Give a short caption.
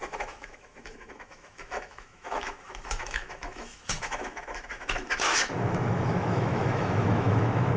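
Pens scratching on paper and papers handled at a desk, with scattered small clicks and a couple of louder sharp sounds.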